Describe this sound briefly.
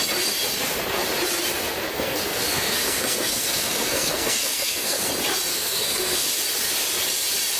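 Freight train of covered hopper cars rolling past at speed: a steady loud rumble and clatter of steel wheels on the rails, with faint high wheel squeal at times.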